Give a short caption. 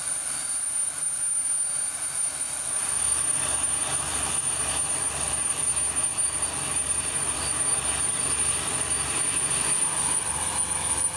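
Dando Terrier drilling rig and track-mounted air compressor running during air drilling: a steady mechanical din with a high hiss.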